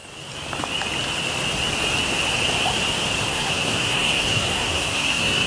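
Chorus of many frogs calling at once, blending into a steady high-pitched trill that fades in over the first second.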